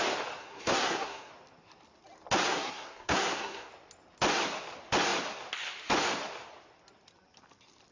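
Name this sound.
gunshot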